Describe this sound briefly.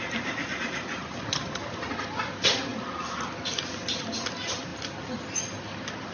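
Light workshop handling noise: scattered clicks and knocks over a steady hiss, with a few sharper taps and two short runs of high, falling chirps.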